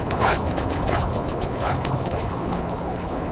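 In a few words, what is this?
dog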